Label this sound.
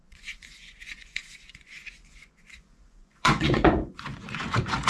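plastic toys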